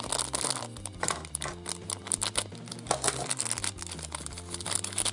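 Thin yellow plastic wrapper crinkling and crackling as hands peel it off a Minions Minis toy ball, in many quick, irregular crackles.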